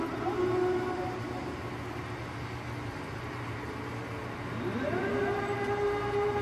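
Isha call to prayer (adhan) sung by a muezzin and carried over loudspeakers. A held phrase ends about half a second in; after a pause a new phrase opens with a rising glide into a long held note.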